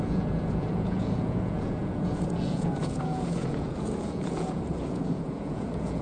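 Scania K360 coach's diesel engine running at low speed, heard from inside the cabin, with a steady low hum. The body rattles and knocks as the bus lurches over broken, cracked concrete road, with a sharp jolt right at the start.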